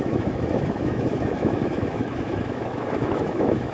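Motor scooter running at a steady cruise while being ridden, its small engine heard under a rough, even rushing noise.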